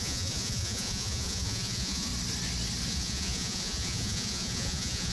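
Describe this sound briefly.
Steady, unbroken high-pitched drone of an outdoor insect chorus in summer trees, with a low outdoor rumble underneath.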